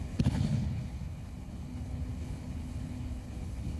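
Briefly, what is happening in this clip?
A judoka thrown onto the tatami lands in a breakfall.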